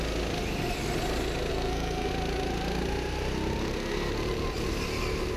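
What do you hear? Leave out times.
Go-kart engine heard up close from the kart itself under hard driving, its note climbing and falling again and again as the throttle is worked.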